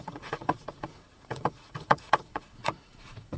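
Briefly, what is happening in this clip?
Scattered light clicks, taps and small rattles from a car's dashboard heater control panel being handled and prodded with a small screwdriver.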